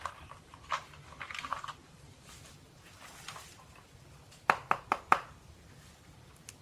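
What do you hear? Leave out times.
Dry dead branches being broken and pulled out of the undergrowth by hand.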